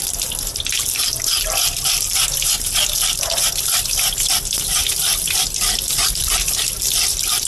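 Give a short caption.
Tap water running into a concrete sink while a knife scrapes the skin off a carrot in quick, repeated strokes.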